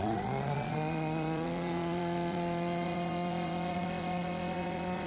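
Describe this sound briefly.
Robin NB321 brush cutter's small two-stroke engine. It idles.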